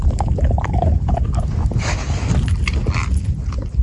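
A dog chewing and eating food off the ground, faint, with scattered small clicks.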